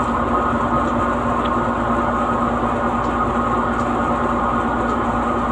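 Steady background hum with a constant low tone, unchanging throughout; no other sound stands out.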